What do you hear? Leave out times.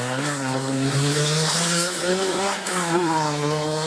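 Rally car engine revving hard, its pitch climbing in stages and dropping sharply at gear changes. Tyre noise underneath as the car slides through a cone chicane on tarmac.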